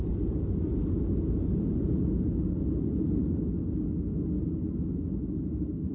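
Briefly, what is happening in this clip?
Inside an airliner's cabin during the landing rollout: a loud, low rumble of the engines and the wheels on the runway, fading steadily as the aircraft slows down.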